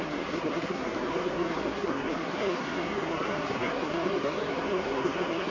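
Steady whir of ventilation fans: an even rushing noise with a faint constant hum under it.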